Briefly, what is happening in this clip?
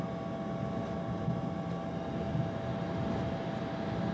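Cabin noise of an Embraer ERJ 145 taxiing at low power: a steady whine from its rear-mounted Rolls-Royce AE 3007 turbofans over an uneven rumble from the wheels and airframe.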